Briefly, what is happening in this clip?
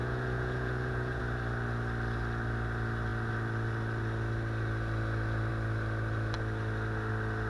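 Small outboard motor on an inflatable boat running at a steady speed: a continuous low, even drone, heard muffled, with a few faint ticks.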